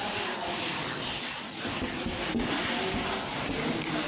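Whiteboard eraser rubbing across a whiteboard, wiping off marker writing in continuous strokes, with one light knock about two and a half seconds in.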